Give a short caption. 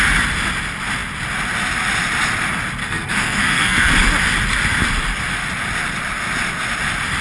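Wind rushing over an action camera's microphone and skis scraping over packed snow during a downhill run.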